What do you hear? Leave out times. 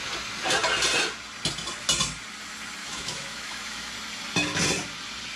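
Kitchen sounds: a steady sizzling hiss with a few irregular knocks and clatters of utensils.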